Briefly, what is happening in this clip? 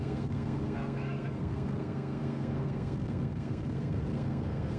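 Speedboat engine running steadily at speed, with water rushing past the hull and wind on the microphone.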